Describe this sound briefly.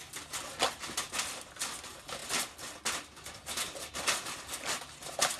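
Wire cage trap rattling and clicking as a dying raccoon thrashes inside it.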